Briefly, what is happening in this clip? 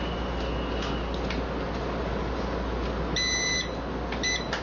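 Taiwan Railways E200-series electric locomotive at a station platform, its machinery giving a steady rumble and hum.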